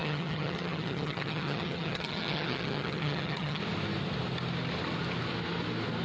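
Steady, loud background noise of a large indoor mall atrium over an ice rink, with a low hum that keeps breaking off and coming back, and a few faint clicks.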